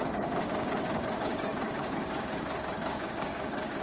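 Small shunting locomotive's engine running steadily, a dense mechanical drone with one steady tone held in it.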